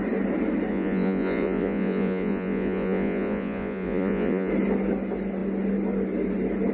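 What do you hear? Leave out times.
Heavy diesel engine of a wheeled tractor running steadily under load as it tows a lowboy trailer with a drill rig, a constant low drone with rumbling noise.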